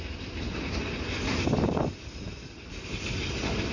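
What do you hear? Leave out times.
Wind buffeting the microphone in gusts, with a low rumble.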